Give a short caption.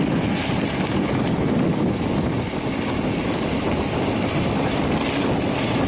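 Mountain bike riding downhill on a dirt and gravel track: a steady rumble from its Hutchinson Toro 29x2.25 knobby tyres rolling over the ground, with wind rushing over the microphone and a few faint clicks and rattles from the bike.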